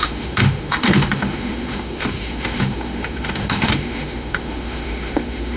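A few faint, scattered clicks and taps of plastic and metal as a 2.5-inch SSD is handled and fitted into a blue plastic drive caddy, with quiet gaps between them.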